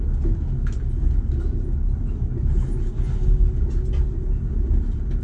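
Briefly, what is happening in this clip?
Passenger train running, heard from inside the carriage: a steady low rumble that grows a little louder as the train pulls out of the station and picks up speed, with occasional sharp clicks from the wheels on the track.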